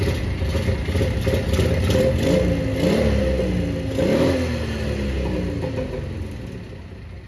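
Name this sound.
ATV engine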